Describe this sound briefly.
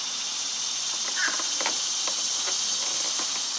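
Steady high insect drone that slowly grows louder, with a couple of faint clicks.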